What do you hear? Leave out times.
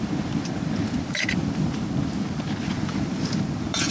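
A metal spoon clinking and scraping against a camp mug of food as it is stirred, about six sharp clinks.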